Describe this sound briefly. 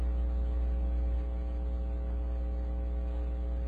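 Steady electrical mains hum.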